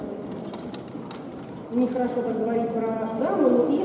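A person's voice, quieter at first, then holding long notes from about halfway through, with a rising glide near the end.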